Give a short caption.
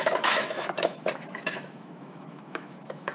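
Pieces of scrap metal being handled, knocked and dropped, clanking and clinking, with a few louder hits.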